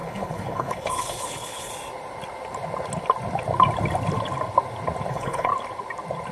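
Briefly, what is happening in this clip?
Scuba diver breathing through a regulator, heard underwater.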